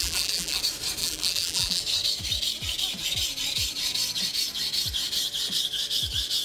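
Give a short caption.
Japanese petty knife blade ground back and forth under heavy hand pressure on a coarse, sandy Naniwa waterstone: a steady gritty rasping in rapid, even strokes, grinding steel away to take out a chip in the edge.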